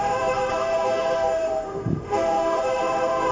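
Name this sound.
train horn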